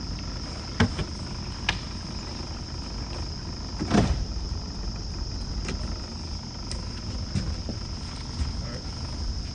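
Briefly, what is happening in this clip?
Electric bow-mounted trolling motor running steadily, with a low hum and a thin, steady high whine.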